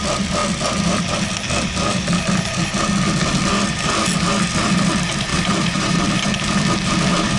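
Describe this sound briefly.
RepRap Prusa Mendel 3D printer printing at high speed (120 mm/s): its stepper motors and belts whir in quick, constantly changing runs over a steady low hum, with scattered faint ticks.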